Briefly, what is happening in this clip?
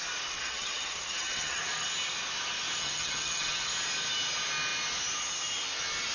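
Handheld power tool working metal.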